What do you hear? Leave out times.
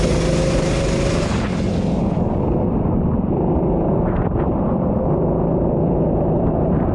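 Racing kart engine running at speed on the circuit, heard onboard.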